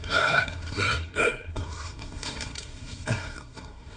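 A man gagging and dry-heaving at the smell of a cat litter box: three loud retching heaves in the first second and a half, then a shorter one about three seconds in.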